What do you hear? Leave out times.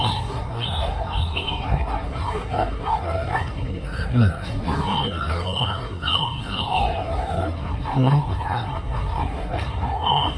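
Rottweiler puppies whimpering and whining: a steady string of short, high cries that fall in pitch.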